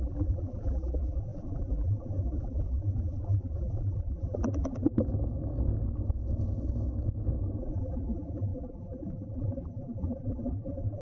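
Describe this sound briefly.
A mountain bike riding over paved path and dirt track, heard as a steady low rumble of tyres and wind on the microphone.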